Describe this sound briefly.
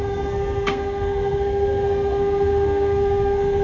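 Freight train running along the track, heard from the cab: a low rumble with steady electric tones.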